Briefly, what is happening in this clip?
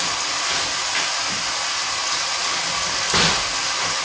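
Ossobuco and soffritto sizzling steadily as they brown in a stainless steel pot over a raised gas flame.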